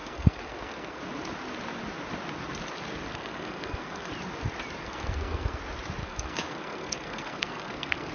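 Bicycles rolling along a rough, patched road: a faint steady hiss of tyres with scattered light clicks and rattles from the bikes, and a brief low rumble about five seconds in.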